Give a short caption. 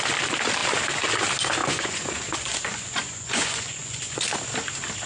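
Stainless steel egrek pole sickle hooking and cutting dry, hanging oil palm fronds: a continuous crackling and rustling of dry leaves.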